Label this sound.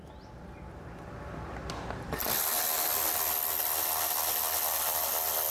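cordless ratchet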